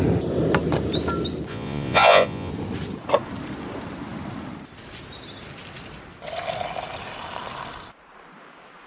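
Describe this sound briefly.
Camp coffee being made.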